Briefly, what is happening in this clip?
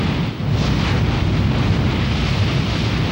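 Strong wind buffeting the microphone over the rush of sea churned up between two ships steaming close alongside. It is a loud, steady noise that dips briefly a few times.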